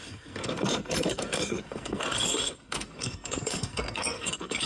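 Metal hand tools clattering and clinking against one another as a hand rummages through them in a cardboard box: pliers, chisels and air-hammer bits knocking together in many irregular clicks.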